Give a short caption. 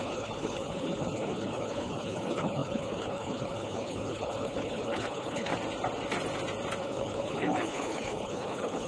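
JCB 3DX backhoe loader's diesel engine running steadily with a constant whine as the backhoe arm digs, broken by a few short knocks.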